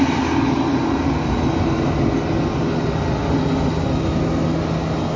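Tracked corn combine harvester's engine running steadily as the machine turns and reverses on its crawler tracks.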